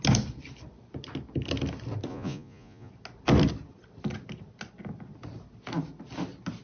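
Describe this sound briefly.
Utility knife cutting out a thin plastic panel from a brooder wall.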